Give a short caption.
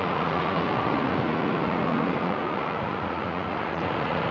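A ZIL-131 six-wheel army truck's engine running as the truck drives slowly past. The steady engine hum sits under a constant rushing noise.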